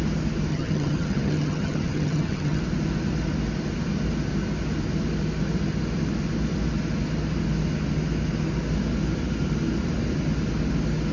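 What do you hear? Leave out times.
Steady cabin drone of a Boeing 737-700 airliner on the ground during pushback: a constant low rumble with a steady hum that does not rise or fall.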